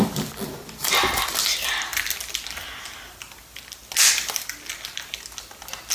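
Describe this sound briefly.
A small plastic container being opened from its pack.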